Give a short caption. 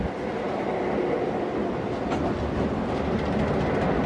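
Diesel container freight train passing close.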